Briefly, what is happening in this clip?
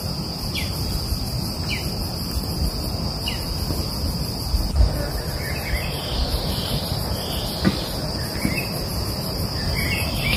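Forest insects shrilling in a steady, high, even chorus.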